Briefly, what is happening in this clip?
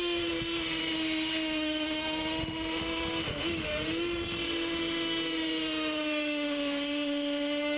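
Sport motorcycle engine running hard on track, its pitch climbing under acceleration and falling as the bike slows for corners, with a few brief wavers in the note. Heavy wind rush from riding at speed runs underneath.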